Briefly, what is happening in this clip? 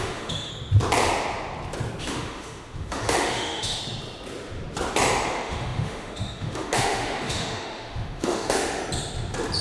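Squash rally: repeated sharp smacks of the ball off rackets and the court walls, with short high squeaks of shoes on the wooden floor between them.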